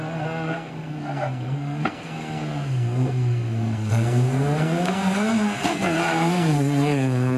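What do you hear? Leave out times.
Peugeot 206 rally car engine revving hard, its pitch climbing and dropping again and again through gear changes and lifts for corners, with tyres scrabbling on loose gravel.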